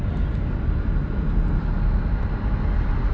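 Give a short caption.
Steady low rumble of wind on the microphone, with a few faint scattered ticks.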